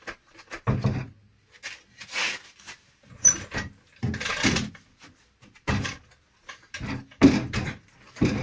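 Jack being pumped to lift a car subframe, in short irregular strokes about once a second.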